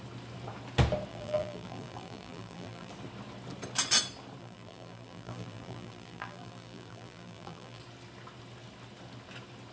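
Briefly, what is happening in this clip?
Kitchen utensils and cookware knocking and clinking around the stove.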